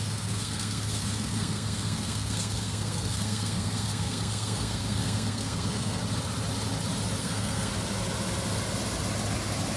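John Deere combine harvester running while it harvests a dry crop: a steady, even engine drone with a strong low hum that holds level throughout.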